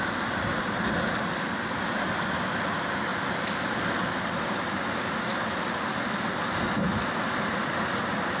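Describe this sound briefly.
Heavy tropical rain falling steadily, a constant even hiss of rain on the ground and vegetation.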